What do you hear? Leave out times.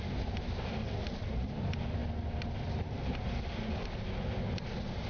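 Transit bus's Cummins B Gas Plus natural-gas engine pulling the bus away.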